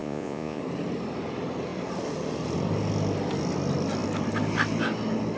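Steady outdoor traffic hum with a vehicle engine's low drone growing stronger about two and a half seconds in. A few short squeaks and clicks come near the end.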